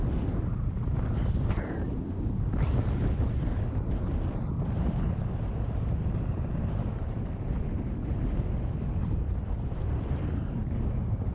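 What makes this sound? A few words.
wind noise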